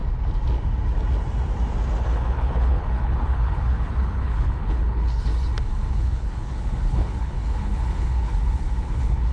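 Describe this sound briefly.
Wind buffeting the microphone of a bicycle-mounted camera, mixed with road and street traffic noise.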